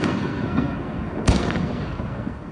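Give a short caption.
Consumer canister firework shells fired in steady succession.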